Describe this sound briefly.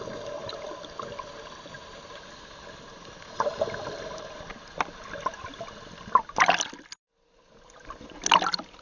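Underwater sound heard through a camera's waterproof housing.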